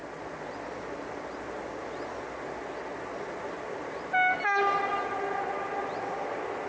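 Approaching freight train's locomotive sounding its two-tone horn: a short high blast about four seconds in, then a longer, lower blast that trails off. Underneath, the sound of the train grows steadily louder as it nears.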